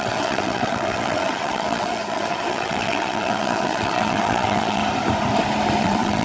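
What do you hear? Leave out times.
Jet ski engine running steadily at high revs to drive a flyboard's water jets, a steady hum over a rushing noise of water spray and wind.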